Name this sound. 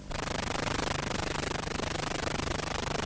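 static noise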